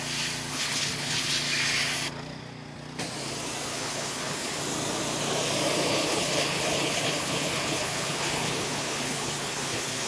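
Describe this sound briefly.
Pressure washer running steadily, its engine humming under the hiss of the water jet blasting dirt off a bulldozer.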